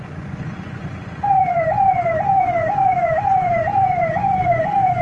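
A man imitating an ambulance siren with his voice. He makes a falling wail repeated about twice a second, which starts abruptly about a second in.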